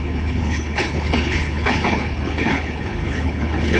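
LHB intercity passenger coaches rolling past, their wheels clacking irregularly over rail joints and points, about every half second, over a steady low hum.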